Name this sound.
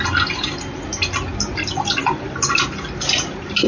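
dripping water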